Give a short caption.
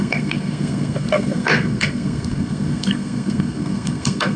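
A baby spoon knocked and tapped on a tabletop by an infant: a handful of sharp, irregular clicks and taps.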